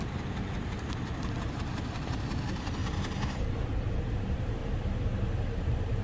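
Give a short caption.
2011 BMW X3's 3.0-litre straight-six engine idling steadily, heard at the twin tailpipes.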